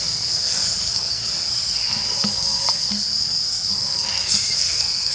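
Forest ambience: a steady high-pitched insect drone over a low rumble, with a single sharp click about two and a half seconds in.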